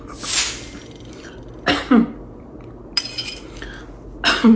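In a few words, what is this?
coughing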